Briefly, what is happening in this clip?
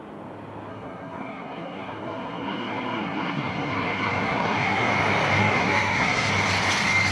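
Virgin Voyager diesel-electric multiple unit approaching and running past.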